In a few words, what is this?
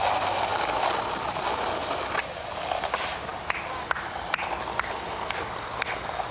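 skateboard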